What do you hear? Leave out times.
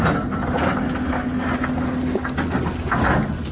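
Tracked excavator's diesel engine running steadily with a droning hum, while its bucket shifts slabs of broken rock, giving several knocks and scrapes of stone.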